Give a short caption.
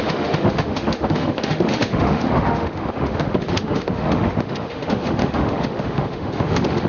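Gale-force wind buffeting a microphone on a sailboat deck: a loud, unbroken rush with rapid crackles and snaps running through it.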